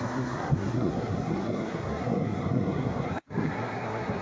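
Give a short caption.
Wind rushing over the microphone and road noise from a moving motorbike.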